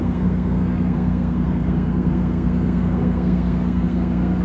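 Steady low hum with a faint rumble underneath, unchanging throughout.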